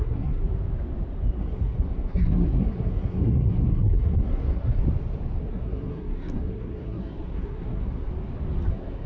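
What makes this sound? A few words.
wind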